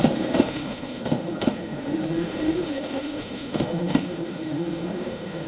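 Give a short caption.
Metra bilevel commuter coaches rolling past close by, with a steady high-pitched wheel squeal and irregular clicks of wheels over rail joints.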